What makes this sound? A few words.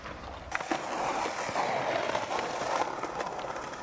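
skateboard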